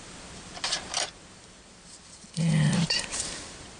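Fiskars craft scissors picked up and handled against a paper card: a short rustle and a sharp click about a second in, then more handling noise a little past halfway.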